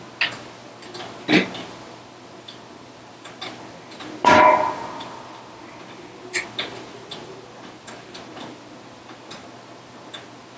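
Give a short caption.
Logs burning in a wood stove.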